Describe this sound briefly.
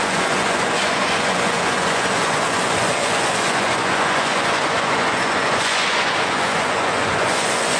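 Ersey 5-litre water-bottle filling and capping line running: a loud, steady mechanical din of the conveyors and the rotary filler-capper working.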